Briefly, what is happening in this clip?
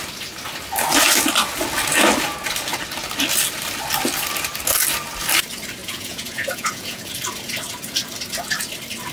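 Dry palm-leaf thatch rustling and crackling in bursts as it is handled, with sharp clicks.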